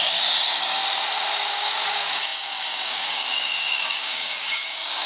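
Electric miter saw starting with a quick rising whine, then running steadily as its blade cuts down through a strip of wood.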